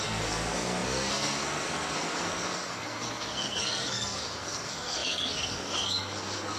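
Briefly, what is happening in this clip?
Birds chirping over a steady hiss of road traffic.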